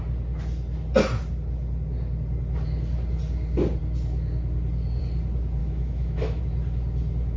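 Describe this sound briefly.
Ferry's engines running with a steady low rumble.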